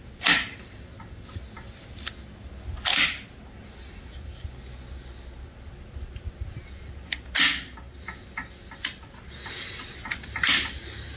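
Sharp metallic clicks from the feed mechanism of an MG81Z machine gun as its parts are pressed and moved by hand. There are four loud clicks a few seconds apart, with a few lighter ticks between them.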